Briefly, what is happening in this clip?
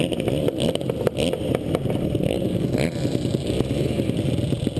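A sport ATV's engine is running hard under the rider.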